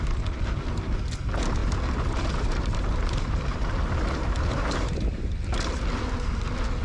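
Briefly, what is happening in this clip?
Wind buffeting the camera microphone with a steady low rumble as an electric mountain bike is ridden fast downhill on a dry dirt trail. Tyres run over loose dirt, and frequent sharp clicks and knocks come from the bike rattling over bumps.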